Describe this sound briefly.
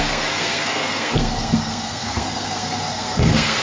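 Miele S771 vacuum cleaner running steadily while sucking up socks.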